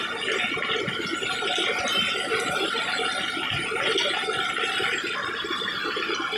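Chicken pieces deep-frying in hot oil in a large wok-shaped pan, giving a steady crackling sizzle.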